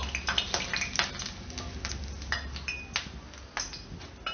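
Hot oil sizzling and crackling around gram-flour fritters deep-frying in a kadai, with the light clicks of a wire mesh skimmer working through the pan to scoop them out. The sizzle fades toward the end as the fritters are lifted clear of the oil.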